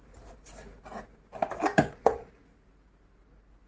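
Candles and small decorations being handled on a tabletop: light rustling and rubbing, then a quick cluster of clicks and knocks about two seconds in as they are set down on a small wooden stand. The last two knocks are the loudest.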